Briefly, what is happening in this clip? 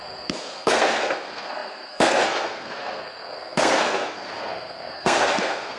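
A 36-shot, 200-gram consumer fireworks cake firing shot after shot.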